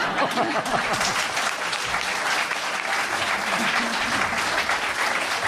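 Audience applauding: dense, steady clapping that starts as the speech stops, with a few voices heard over it.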